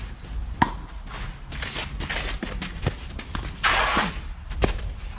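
Tennis rally: a ball struck and bouncing in sharp knocks, with players' footsteps and a shoe scuffing across the court about three and a half seconds in.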